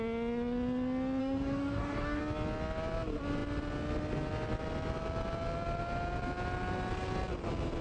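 Honda CBR600RR inline-four with an open, muffler-less exhaust pulling hard: its pitch climbs, dips briefly at a gear change about a third of the way in, climbs again, then drops near the end and holds steadier. Wind rush on the microphone runs under it.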